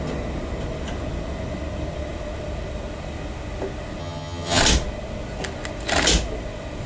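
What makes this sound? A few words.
sewing machine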